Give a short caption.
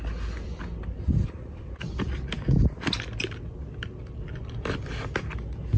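Small scissors snipping and scraping through the seal on a cardboard box, with scattered light clicks and three dull thumps from the box being handled.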